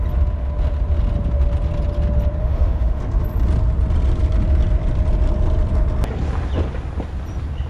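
Safari vehicle driving along a forest track: a steady low engine and road rumble, with a constant whine that cuts off about six seconds in.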